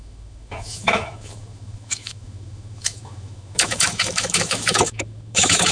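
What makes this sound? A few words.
cordless screwdriver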